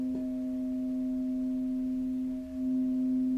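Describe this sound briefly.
Crystal singing bowl ringing with a steady, nearly pure tone.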